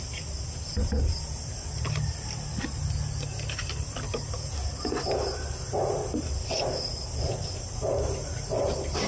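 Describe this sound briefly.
Steady high drone of insects, with a few soft knocks and rustles of a plastic bottle and paper sticker label being handled.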